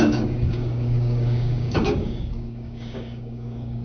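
Dover elevator door operator humming as the car door closes, ending in a loud knock about two seconds in as the door slams shut, then a fainter steady hum.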